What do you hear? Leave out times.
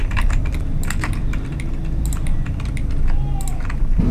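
Computer keyboard keys and mouse buttons clicking in short, irregular runs as shortcuts are entered, over a faint low room hum.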